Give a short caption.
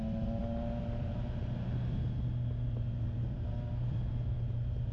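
Triumph Street Triple RS's three-cylinder engine running at steady road speed, with wind rushing over the microphone.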